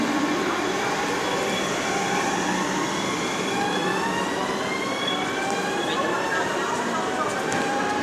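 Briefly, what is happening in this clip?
NS VIRM double-deck electric train pulling away, its traction motors giving a whine of several tones that rise steadily in pitch as it accelerates.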